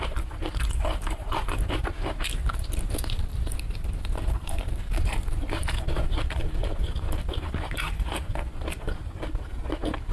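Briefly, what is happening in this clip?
Close-miked chewing and biting as a person eats a spicy smashed fried chicken wing (ayam geprek) with rice by hand. Dense, irregular mouth clicks and smacks continue without pause.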